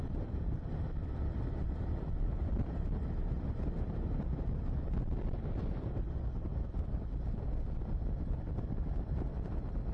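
Heavy wind buffeting the microphone of a Harley-Davidson V-twin motorcycle at riding speed, with the engine's steady low drone running underneath.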